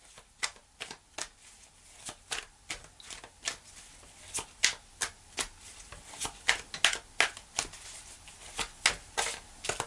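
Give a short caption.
A tarot deck being shuffled by hand.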